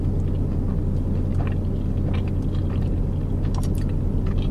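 A person chewing a mouthful of crunchy California roll sushi close to the microphone, with soft, irregular crunches and mouth clicks. A steady low hum runs underneath.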